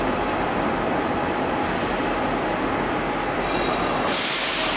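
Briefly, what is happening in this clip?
VIA Rail passenger train rolling out of the station, its steel wheels squealing on the rails in a steady high-pitched tone over the train's rolling noise, which fades slightly as the rear F40PH-2 locomotive draws away.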